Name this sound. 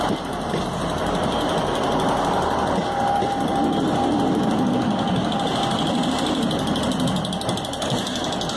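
diesel train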